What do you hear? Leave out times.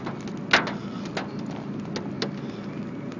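The tail end of a hail shower striking the car.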